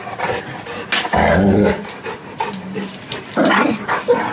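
An Alaskan malamute and a small dog play-fighting, with two loud dog vocalizations: a low one about a second in and a shorter one near the end.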